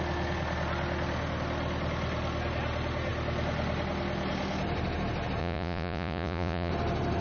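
Diesel engine of a Finn T330 hydroseeder running at a steady speed, loud and even, with a low constant hum.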